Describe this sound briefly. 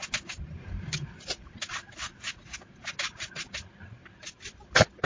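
Knife chopping peeled raw potatoes: a run of quick, uneven taps.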